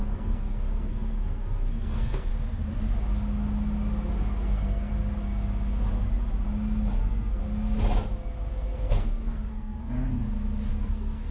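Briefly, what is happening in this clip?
Cab interior of a 2018 Dennis Eagle Elite 6 refuse lorry: the diesel engine runs with a steady low drone, and a few sharp clicks and knocks come from the cab now and then.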